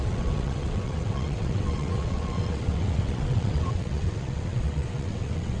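Steady low rumble of city traffic, with a few faint short high chirps over it.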